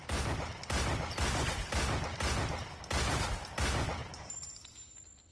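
Semi-automatic pistol fired rapidly, about a dozen shots at two to three a second, then the shooting stops and the sound dies away.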